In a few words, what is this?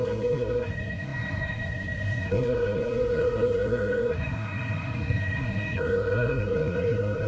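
crossing alarm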